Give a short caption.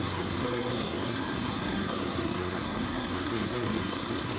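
Milling machine running a 3/8-inch end mill that is cutting a V-groove into a metal block.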